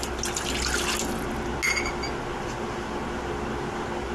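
Water poured from a cup into a metal cooking pan, splashing for about a second. A single sharp ringing clink follows shortly after.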